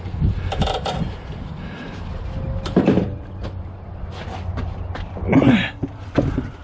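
Several sharp metal knocks and clunks as a Kohler Courage lawn tractor engine is lifted off the riding mower's frame and carried, with a man's straining grunt under the weight about two thirds of the way through.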